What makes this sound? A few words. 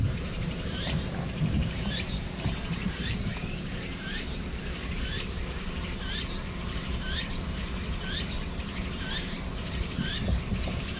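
insect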